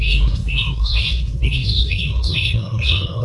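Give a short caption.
Bulbul nestlings begging.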